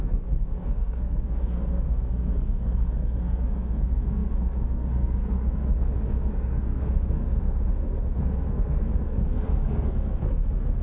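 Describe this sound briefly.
A 2019 Honda S660 driving at a steady pace: its 660 cc turbocharged three-cylinder engine runs under a continuous low rumble of tyres and road.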